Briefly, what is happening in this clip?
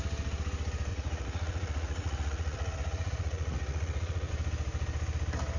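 KTM 390 Adventure's single-cylinder engine running steadily as the motorcycle is ridden slowly along a street.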